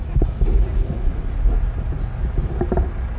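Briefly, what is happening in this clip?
Heavy diesel engine of an American conventional semi-truck rumbling low as it rolls slowly past, with two short thumps.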